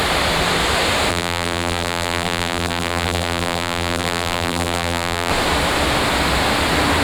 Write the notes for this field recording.
Streams and traffic sounds, Binaural recordings